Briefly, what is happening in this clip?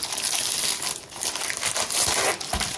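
Crinkling of a clear plastic sleeve and a rolled diamond-painting canvas as they are handled and unrolled.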